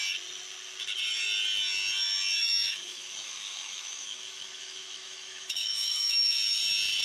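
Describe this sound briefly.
Bosch GWS 8-100 CE angle grinder running on its low speed setting with a steady whine.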